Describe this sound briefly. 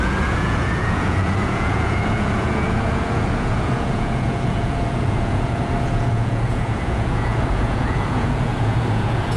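Van Hool A300 city bus running, heard from inside the passenger cabin.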